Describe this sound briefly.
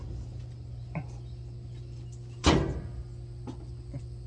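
Scattered knocks and clicks.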